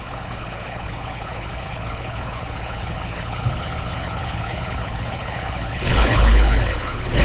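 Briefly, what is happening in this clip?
KTM 390 Adventure's single-cylinder engine idling steadily, with the idle vibration that sets the mirrors and headlight shaking.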